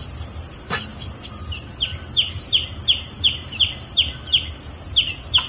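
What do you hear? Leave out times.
Steady high insect drone.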